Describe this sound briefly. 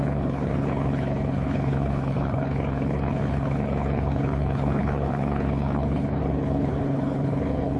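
Western Star truck's diesel engine running steadily under way, heard from inside the cab.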